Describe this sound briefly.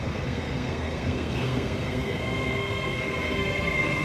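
LNER Class 801 Azuma electric multiple unit, two sets coupled, running past with a steady rumble of wheels on rail.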